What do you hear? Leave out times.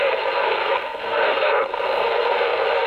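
Icom IC-718 receiver in AM mode being tuned across the 49-metre shortwave broadcast band: a steady hiss and static with weak stations buried in it, dipping briefly several times as the dial steps between frequencies.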